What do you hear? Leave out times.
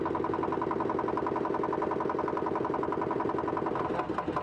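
Motorboat engine running steadily with an even, rapid pulse.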